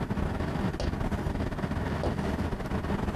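Chalk tapping against a blackboard while axes are drawn: two sharp clicks about a second and a quarter apart.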